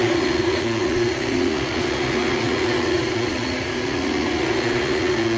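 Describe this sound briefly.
Hoover Supremacy canister vacuum cleaner running steadily while vacuuming, its motor hum shifting slightly in pitch now and then.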